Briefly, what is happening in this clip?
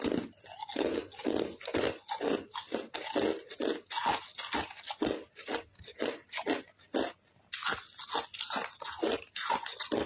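Hard ice being bitten and chewed: a dense run of sharp, crackling crunches.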